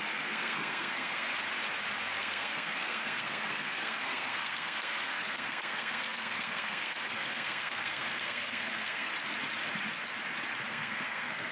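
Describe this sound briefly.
4 mm scale model of a green Southern Region electric multiple unit running past on the layout track.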